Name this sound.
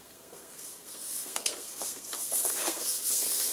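paper wrapping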